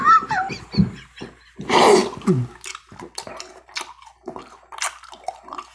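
Close-miked chewing mouth sounds, with many short wet clicks and smacks. About one and a half seconds in there is a louder breathy burst with a falling hum.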